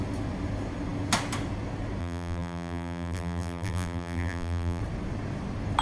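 A raw egg being cracked into a small glass bowl: a few sharp clicks and taps of shell on glass, the loudest near the end with a brief glassy ring. A steady low hum runs underneath.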